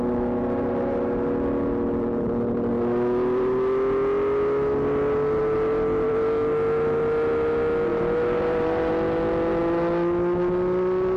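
Yamaha MT-09's three-cylinder engine running through a Yoshimura R55 slip-on exhaust on the move, its note climbing slowly under throttle and getting louder about three seconds in.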